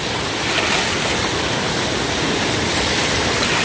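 Steady rushing of a fast-flowing river's whitewater rapids, with wind buffeting the microphone.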